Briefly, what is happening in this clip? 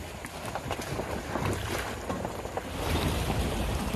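Wind buffeting the microphone and a low rumble of road noise from a car driving slowly over a rough road, with scattered small knocks and rattles.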